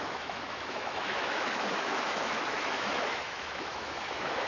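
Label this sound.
ocean waves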